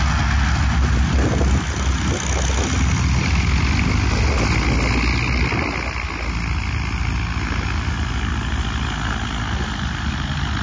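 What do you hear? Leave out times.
Piston engines and propellers of light single-engine planes running at low power as they taxi for departure: a steady, loud engine drone whose level dips briefly a few times.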